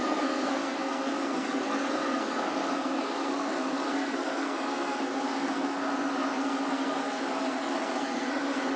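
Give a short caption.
Alfawise X5 robot vacuum cleaner starting up suddenly and running steadily in automatic cleaning mode: a steady whir of its suction fan with a motor hum.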